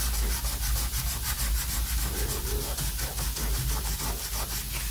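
Soft pastel rubbed on paper in rapid, regular strokes, a faint dry scratching as the pastel is worked onto the surface.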